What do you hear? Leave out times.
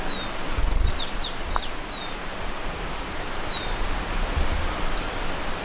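Steady rush of a waterfall's falling water.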